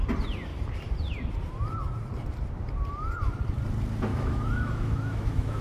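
Birds calling: two sharp falling whistles about half a second in, then one bird repeating a short rising-and-falling call every second or so, over a steady low rumble of outdoor background noise.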